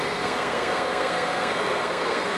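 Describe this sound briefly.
Plate rolling machine running steadily as its rolls bend a thick steel plate: a constant mechanical drone with a steady high whine over it.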